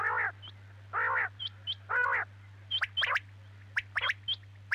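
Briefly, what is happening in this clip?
Quail calling over and over, a recorded calling track of the kind played to lure quail when hunting.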